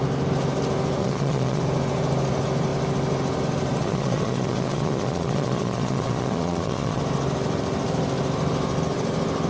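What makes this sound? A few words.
helicopter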